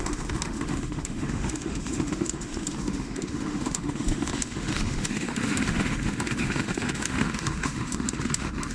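Pushchair wheels rolling over brick paving stones: a steady rumble with fast, irregular small rattles.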